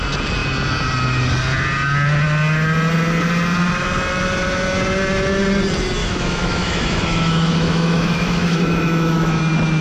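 Racing kart engine heard from the driver's seat at speed, revs rising and falling with the track. The pitch climbs over the first couple of seconds, dips about four seconds in, then climbs again and holds.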